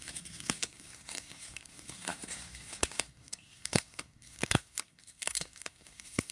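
Bubble wrap being handled and pulled open by hand: plastic crinkling and rustling with scattered sharp snaps, the loudest snaps coming in the second half.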